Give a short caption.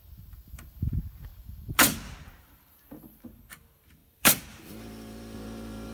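A framing nail gun fires nails through rafters into a wall's top plate.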